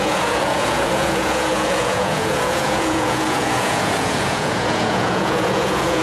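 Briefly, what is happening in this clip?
Dirt Super Late Model race cars' V8 engines running hard around a dirt oval, several cars together in a steady loud din whose pitch rises and falls as they pass.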